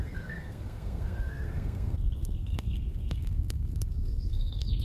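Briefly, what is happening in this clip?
Small birds chirping.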